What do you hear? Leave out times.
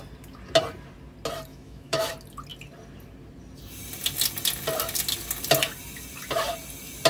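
Plastic rice paddle stirring a pot of watery liquid in a rice cooker's inner pot.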